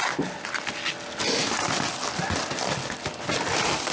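Plastic bag wrapping crinkling and cardboard packing rustling and knocking as it is pulled out of a new griddle's box, in irregular crackles and small knocks.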